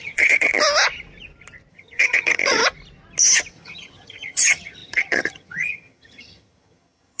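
Indian ringneck parakeet giving a series of short, shrill calls and chattering squawks, some with a quick warbling wobble in pitch, with short pauses between them.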